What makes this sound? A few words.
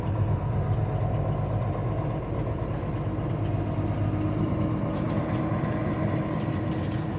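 truck engine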